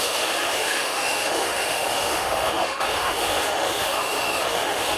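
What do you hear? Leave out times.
Handheld circular saw ripping lengthwise along the edge of a 2x8 board, blade set deep to cut a notch.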